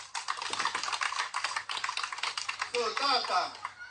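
Crowd clapping: a dense, irregular patter of hand claps for about three seconds, giving way to voices near the end.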